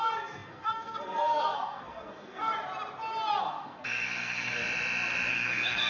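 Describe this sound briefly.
Voices calling out.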